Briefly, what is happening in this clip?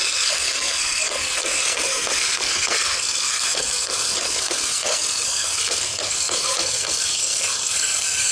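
Stick-welding arc burning a rod along a drilling machine's steel chain roller under repair: a steady crackling sizzle with fine spitting clicks.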